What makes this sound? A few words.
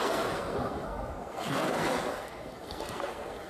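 ocean waves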